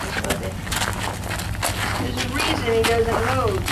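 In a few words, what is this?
voice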